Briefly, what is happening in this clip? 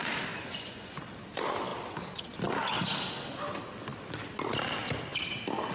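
Tennis rally.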